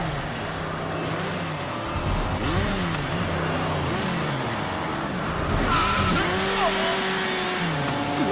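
Motorcycle engine revving up and down again and again, then rising into a long, high rev near the end as the bike is launched.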